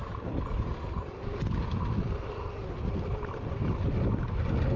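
Dirt bike ridden along a rutted dirt trail, its motor's pitch rising and falling with the throttle over a steady low rumble.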